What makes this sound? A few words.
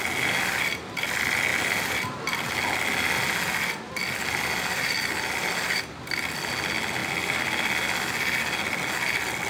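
belt grinder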